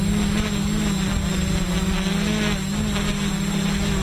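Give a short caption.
DJI F550 hexacopter's six motors and propellers hovering, heard from a camera on the frame.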